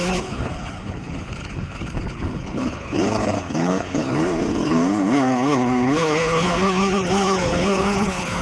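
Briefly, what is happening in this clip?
Yamaha YZ125's single-cylinder two-stroke engine racing on a motocross track, its pitch repeatedly climbing under throttle and falling back as the rider shifts and rolls off.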